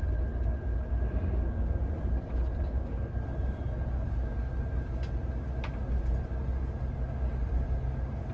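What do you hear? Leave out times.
Steady low drone of a Scania K410 coach's rear-mounted diesel engine and road rumble, heard inside the cabin while the bus cruises on the open road.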